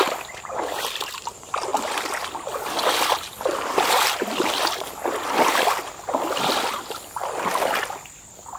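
Footsteps wading through shallow marsh water and tall wet grass: a swish and slosh with each stride, about one a second.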